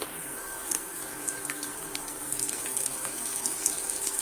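Hot oil sizzling steadily around crab-roe fritters deep-frying in a wok, with scattered faint pops.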